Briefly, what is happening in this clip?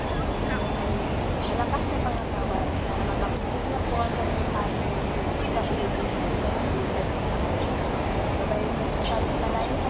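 Loud, steady outdoor background noise filling the whole stretch, with people's voices talking faintly underneath now and then.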